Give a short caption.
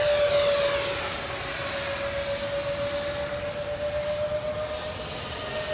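Twin electric ducted fans of a Freewing MiG-29 RC jet in flight: a steady high whine.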